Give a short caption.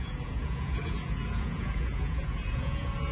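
Steady low rumble of a Hyundai Creta idling, heard from inside the cabin.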